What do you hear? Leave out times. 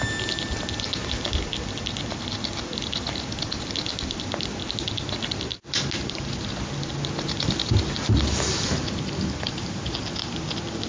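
A chipmunk chewing pomegranate seeds close to the microphone.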